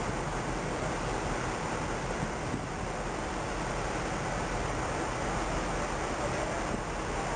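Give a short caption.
Diesel-hydraulic locomotive running as it draws its coaches slowly into the station: a steady, loud rushing noise with a low hum underneath.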